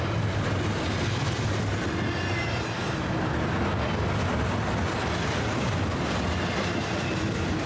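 Double-stack container cars of a Canadian Pacific freight train rolling past at close range: a loud, steady noise of steel wheels running on the rails.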